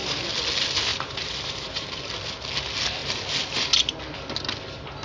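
Clear plastic bag crinkling and rustling as coiled welding cables with their electrode holder and ground clamp are handled and pulled out of it, with a sharp knock near the end.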